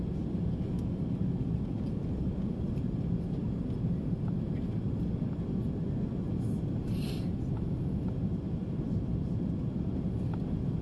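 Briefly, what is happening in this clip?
Steady low rumble of engine and airflow noise in the cabin of an Airbus A330-343E with Rolls-Royce Trent 700 engines.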